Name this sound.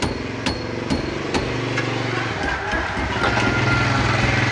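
stabiliser bar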